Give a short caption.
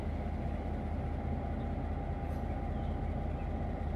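Diesel shunting locomotive R152's engine running with a steady low drone, growing slowly louder as the locomotive moves closer.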